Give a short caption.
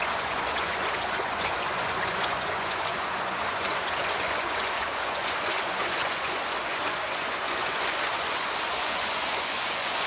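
Water rushing over a concrete dam spillway and churning into whitewater below: a loud, steady rush.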